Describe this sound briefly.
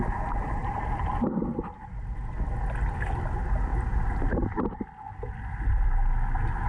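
Muffled underwater sound inside a large fish tank: a steady low rumble of moving water with a faint hum, broken by many short knocks and clunks.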